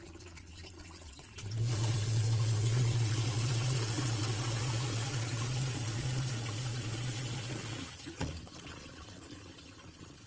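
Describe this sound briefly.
Zoeller submersible sump pump cycling on its float switch.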